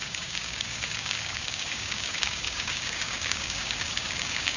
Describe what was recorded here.
Recorded with onboard Zoom H4n microphones. The sound of one of the Park avenue fountains as well as some birds from a bird feeder nearby.